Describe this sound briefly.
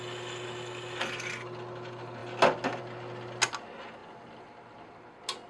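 Drill press motor running with a steady hum while the bit cuts through aluminium channel.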